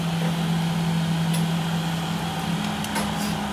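A steady low mechanical hum, its tone shifting slightly higher about two-thirds of the way in, with a few faint clicks.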